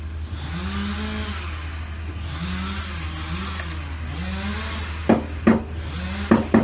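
Hard metal tools and lock parts knocking onto a wooden workbench: about six sharp knocks in the second half, over a steady low hum. Before them, for several seconds, a low tone rises and falls in repeated arcs.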